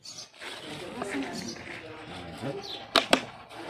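People talking, with two sharp clicks a fraction of a second apart about three seconds in.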